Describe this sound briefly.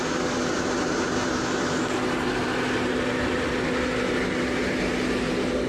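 Steady hum of a vertical machining center's electrical cabinet cooling: the panel air-conditioning unit and fans running, with a constant low tone under an even whir.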